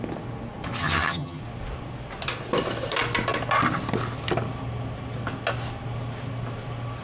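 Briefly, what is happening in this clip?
Handling noise from a video camera being picked up, moved and set down on a carpeted floor.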